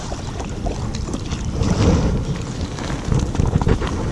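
A hooked bass splashing and thrashing in shallow water at the bank as it is hauled in and grabbed by hand, with louder splashes about one and a half seconds in and again near the end. Wind buffets the microphone throughout.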